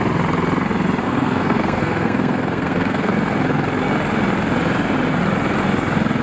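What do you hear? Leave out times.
Heavy-lift helicopter running close by: a loud, steady rotor and engine noise at an even level.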